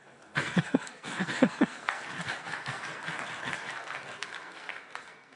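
Audience laughing and clapping, breaking out suddenly about half a second in and slowly dying away near the end.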